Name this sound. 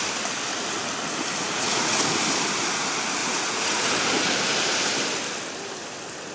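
ocean waves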